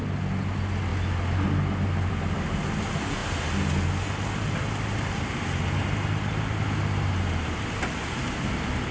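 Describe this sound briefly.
Heavy construction machine's diesel engine running, its pitch rising and falling with the throttle.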